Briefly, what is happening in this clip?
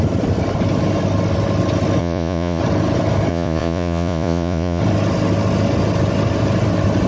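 Engine of an open-top Willys jeep running steadily at an even speed while it drives along the road.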